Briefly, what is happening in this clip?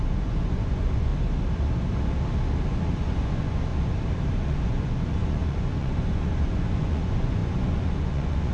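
Steady flight-deck noise of an airliner on final approach: an even, deep rumble of airflow and engines heard inside the cockpit, unchanging throughout.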